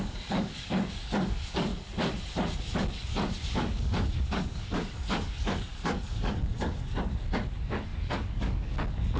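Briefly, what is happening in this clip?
GWR King class four-cylinder 4-6-0 steam locomotive No. 6023 King Edward II pulling away with a train.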